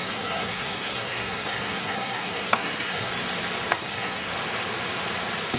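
Steady, even rushing noise with three faint ticks spread through it.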